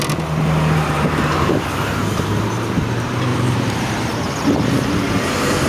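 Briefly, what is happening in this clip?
Street traffic: car engines running and passing with a steady, wavering low hum.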